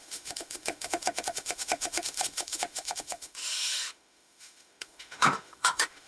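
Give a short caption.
Knife chopping iceberg lettuce on a wooden cutting board.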